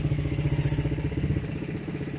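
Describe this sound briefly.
Quad bike (ATV) engine idling close by with a steady, rapid putter.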